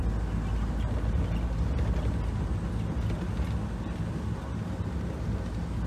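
Cabin noise of an airport people-mover tram travelling at speed: a steady low rumble of the car running along its guideway.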